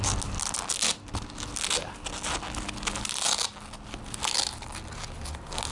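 A leather focus mitt handled close to the microphone: fingers rubbing and gripping the leather and mesh in a series of short rustling bursts.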